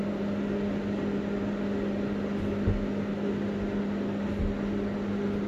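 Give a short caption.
Steady electrical hum with a low tone and hiss, as from a running appliance in the room, with a few faint short taps along the way.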